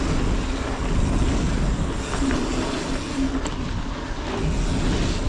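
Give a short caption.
Mountain bike rolling fast over a dirt forest singletrack: steady tyre rumble on the trail mixed with wind buffeting the action camera's microphone.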